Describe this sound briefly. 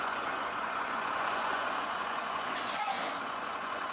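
A heavy tow truck's engine running steadily to drive its hydraulic winch, pulling a stuck utility truck out on the cable.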